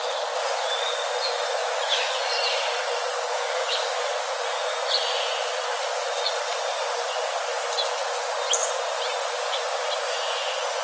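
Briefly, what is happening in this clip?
Forest ambience.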